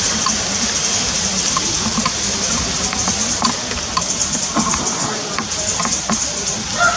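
Outdoor ambience: scattered light clicks and crackles over a steady high hiss. A short pitched animal call starts near the end.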